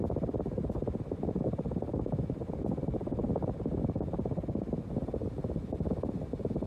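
2010 Hunter Discovery 48-inch ceiling fan running with its blades at speed: a continuous low rumble of moving air that flutters unevenly.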